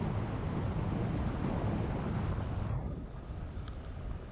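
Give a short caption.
Airflow buffeting the camera microphone of a paraglider pilot in flight: a steady low rush of wind.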